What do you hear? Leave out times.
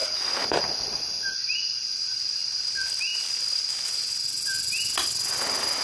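Night forest ambience.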